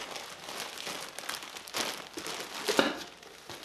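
Clear plastic bags of enamel pins crinkling and rustling as they are handled and pulled out of a cardboard box, with a run of small crackles and one louder crackle about three seconds in.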